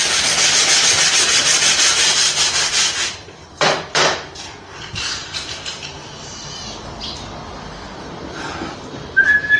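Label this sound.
scrubbing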